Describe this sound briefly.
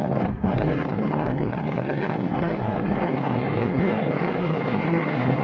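Steady rumbling roar of an atomic bomb blast on an old film soundtrack. It starts abruptly.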